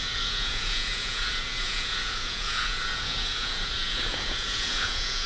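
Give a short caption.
Tiklean eight-head rotary electric shaver running steadily as it is moved over a freshly shaved bald scalp.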